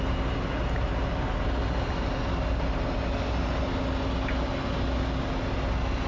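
Boat engine idling, a steady low hum with a faint constant whine.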